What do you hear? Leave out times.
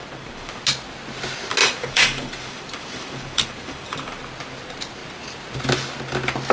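Small hard clicks and taps of a plastic pry tool and metal tweezers working on a mobile phone's circuit board and frame.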